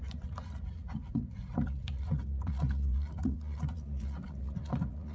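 Wooden stirring stick working a thick mix of sulfonic acid and texapon in a bowl, with irregular knocks and scrapes against the bowl.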